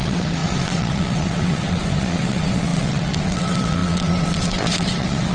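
Steady low mechanical hum, like a motor or engine running, under outdoor background noise. It drops out for an instant near the start, and a faint short high tone sounds about three and a half seconds in.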